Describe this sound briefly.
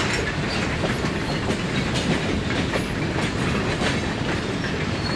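Freight train of boxcars rolling past, a steady rumble with the wheels clicking over rail joints.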